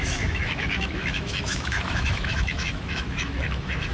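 Mallard ducks calling, a quick run of many short quacks.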